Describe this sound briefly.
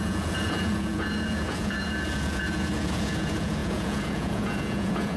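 CSX freight locomotives (GE ES44AH 996 leading, SD70AH-T4 8905 trailing) sounding their air horn for a grade crossing.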